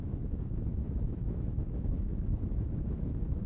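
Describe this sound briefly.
Wind buffeting the microphone of a camera mounted on the outside of a moving car: a loud, steady low rumble.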